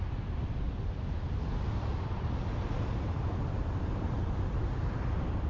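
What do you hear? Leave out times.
A car driving slowly on town streets, heard from the car itself.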